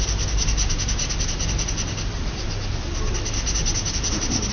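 Felt-tip marker scratching on paper in quick, even back-and-forth colouring strokes, easing briefly about halfway through.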